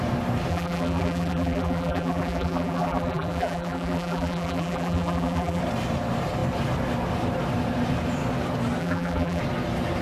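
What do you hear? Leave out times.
Steady loud roar of a tofu kitchen's stove and equipment, with a constant hum running through it, as large aluminium pots of soy milk heat on the burners.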